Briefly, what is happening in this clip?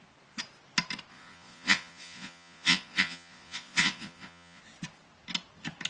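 Irregular light metallic clicks and taps as a combination wrench is fitted onto and turns an oil temperature sensor being threaded into an aluminium oil filter housing.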